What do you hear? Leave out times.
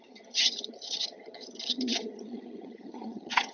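Single-edge razor blade scraping and slicing excess paper off the rim of a plastic salt cartridge: a run of irregular small scratching clicks and crinkles.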